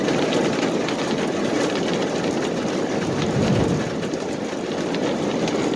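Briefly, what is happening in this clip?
Sugar beet piler running.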